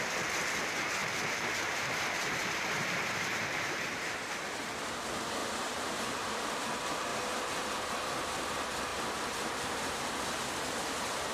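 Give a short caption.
Water splashing and rushing through a turning metal waterwheel of a watermill.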